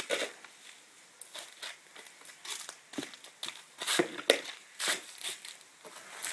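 Irregular rustles, scuffs and light knocks: a toddler's shoes scuffing on paving stones and a plastic toy bucket being picked up and handled.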